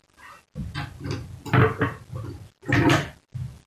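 Plastic K'nex pieces clicking and knocking as the model is picked up, turned and handled and a wheel is fitted to its axle, with a few irregular knocks against the wooden tabletop.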